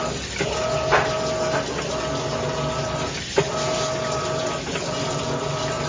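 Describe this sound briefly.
Electrolux LAI17 17 kg top-load washing machine agitating a load of towels in water.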